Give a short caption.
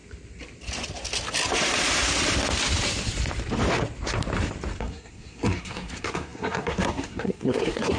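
Handling noise right at the microphone: rustling, scattered light clicks and taps as the balsa-and-tissue model airplane is handled and adjusted.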